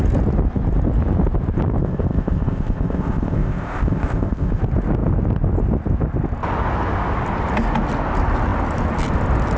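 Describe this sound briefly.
Wind buffeting a bicycle-mounted action camera's microphone over road rumble, with traffic on a city road.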